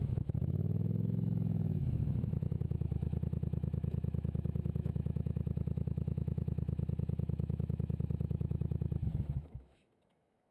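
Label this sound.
ATV engine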